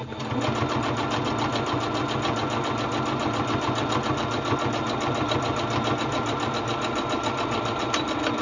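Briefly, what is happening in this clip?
Electric home sewing machine stitching a seam.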